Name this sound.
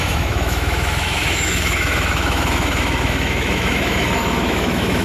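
tractor engine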